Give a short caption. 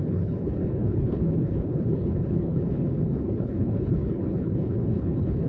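Cabin noise of a jet airliner in flight, heard from a window seat beside the engine: a steady, even rush of turbofan engine and airflow noise, low-pitched and unchanging throughout.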